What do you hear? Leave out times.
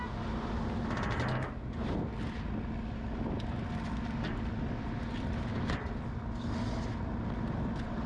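Crab boat's engine running steadily with a constant hum under wind and water noise.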